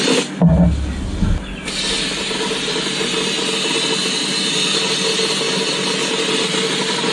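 Powder-coating gun hissing steadily as its air blows red powder onto a model van body. The hiss stops for about a second near the start, where a couple of low knocks are the loudest sounds, then resumes steadily. A steady low hum runs underneath.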